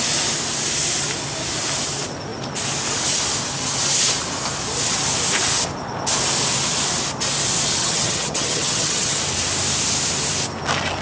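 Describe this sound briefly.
Cup-fed air spray gun hissing in long passes as the trigger is held and released, spraying a sealer/primer coat, with about eight short breaks between passes.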